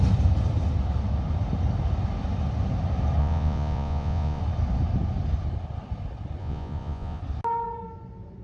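Freight train's open wagons rumbling over the rails as the train moves away, the rumble slowly fading. About seven and a half seconds in, the sound cuts abruptly to a brief train horn note that dies away.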